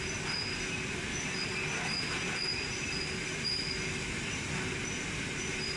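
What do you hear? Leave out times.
Belt conveyors and packing machinery of a starch bagging line running, a steady machine drone with a steady low tone.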